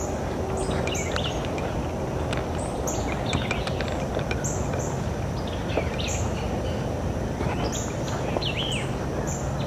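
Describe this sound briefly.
Small birds chirping in short repeated calls over a steady background hiss.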